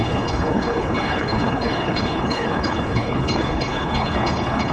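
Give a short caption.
A railroad crossing signal's WCH mechanical bell ringing rapidly and steadily while the crossing is activated.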